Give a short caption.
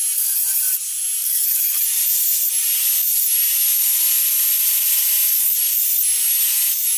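Handheld electric angle grinder with an abrasive disc grinding a leaf-spring steel knife blank: a loud hiss of the disc on the metal over a steady motor whine.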